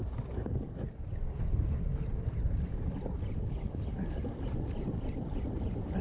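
Wind buffeting the microphone, with sea water lapping against a small boat's hull: a steady low rumble.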